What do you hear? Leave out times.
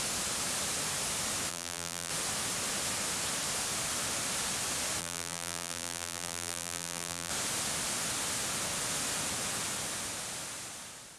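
A steady, loud rushing noise with no pitch, like running water or hiss.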